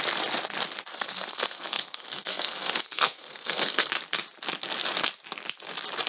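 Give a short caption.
Plastic packaging of a multi-ball yarn pack crinkling and rustling as it is handled, a dense, irregular crackle that goes on without a break.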